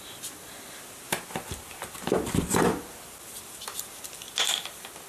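Handling sounds from a folded biothane strip and its metal D-ring on a cutting mat: a cluster of light knocks and rubs in the middle, and another short click a little before the end.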